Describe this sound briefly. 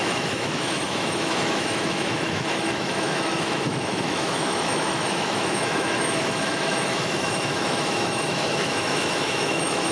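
Jet airliner engines running steadily, a constant whine over a broad rushing noise, with no rise or fall in pitch.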